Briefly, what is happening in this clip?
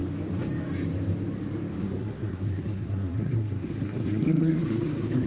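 Air compressor running steadily, pumping air into a refrigerator's sealed system to pressurize it for a leak test while the pressure climbs toward 175 psi.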